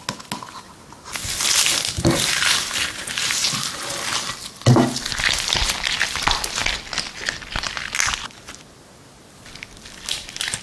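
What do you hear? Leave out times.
Hand-kneaded white slime mixed with small white beads, crackling and crinkling in bursts as it is squeezed and pulled apart.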